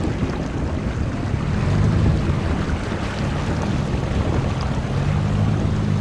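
Truck engine running under steady load while driving, with tyre rumble and wind buffeting the camera microphone; the engine note swells about two seconds in and again near the end.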